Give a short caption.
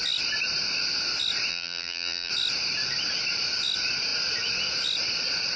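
Dense chorus of Puerto Rican coqui frogs and insects.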